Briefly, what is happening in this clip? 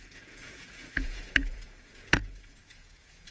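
Cabin noise of a 1994 Mazda Miata on an ice racing course: a steady low engine and tyre rumble.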